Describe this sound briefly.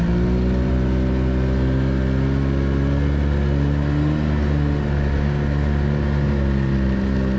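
Small vehicle engine running steadily under way.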